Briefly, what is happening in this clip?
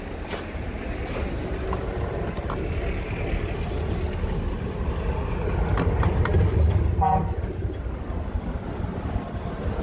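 Scania R580's V8 diesel engine idling with a steady low rumble.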